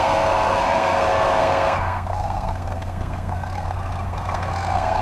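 Modified 4x4 pulling pickup's engine running hard at high, steady revs under the load of the sled, then abruptly cut back a little over one and a half seconds in, leaving a much quieter engine sound: the driver lifting off at the end of the pull.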